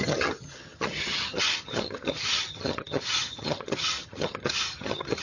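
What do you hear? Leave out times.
A small pump inflating an Advanced Elements PackLite inflatable kayak through a hose.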